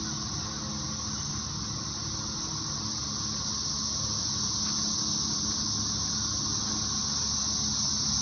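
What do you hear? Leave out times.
Steady, high-pitched droning of an insect chorus, slowly swelling, with a faint low hum coming and going beneath it.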